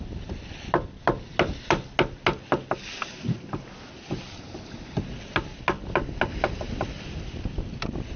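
Machete blade chopping sticks of firewood: sharp wooden strikes about three a second, in two runs with a pause between.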